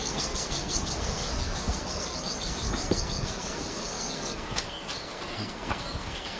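A bird singing a long, rapid trill of high, evenly repeated notes that stops about four and a half seconds in, followed by a few short, separate high chirps, over a low outdoor rumble.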